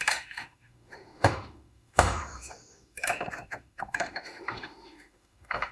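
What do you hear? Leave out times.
Plastic parts of an LED headlight clicking, knocking and scraping as the inner projector and its wire harness clip are worked loose from the black plastic housing.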